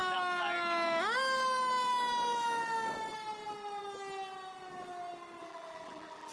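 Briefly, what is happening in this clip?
Fire engine siren on a slow wail.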